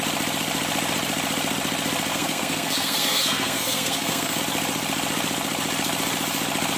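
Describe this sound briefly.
Large engine-driven circular sawmill blade running steadily with a constant drone.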